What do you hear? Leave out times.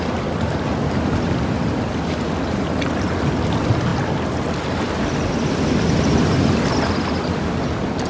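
Water lapping against shoreline rocks, with a steady low background noise.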